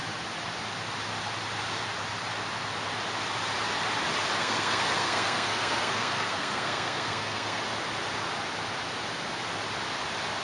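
Ocean surf breaking and washing up a sandy beach: a steady rush of water that swells about three and a half to five and a half seconds in as a wave breaks, then eases.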